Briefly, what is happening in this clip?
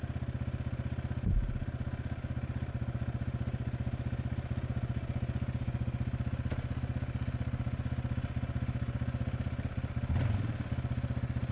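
Yamaha Raptor 700R ATV's single-cylinder four-stroke engine idling steadily.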